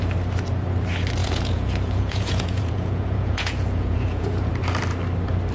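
Paper and plastic packaging being handled: an instruction sheet rustling, then a clear plastic blister tray and plastic bag crinkling, in irregular short crackles. There is one sharp click a little past halfway through.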